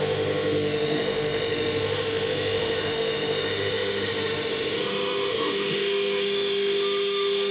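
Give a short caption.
Candy front-loading washing machine spinning its drum: a steady motor whine over a low hum.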